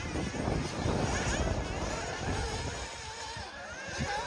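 Several nitro RC buggy engines revving as they race, their high-pitched whine wavering and rising and falling with the throttle.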